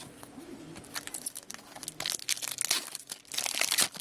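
Foil wrapper of an Upper Deck hockey card pack crinkling as it is handled and torn open. There are a few soft rustles at first, then a dense burst of sharp crackling in the second half.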